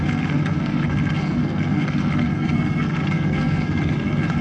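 Small motor of a rotating display turntable running, a faint steady hum with a few steady tones.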